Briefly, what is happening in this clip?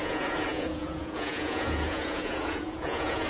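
Automatic crystal pendant-making machine running.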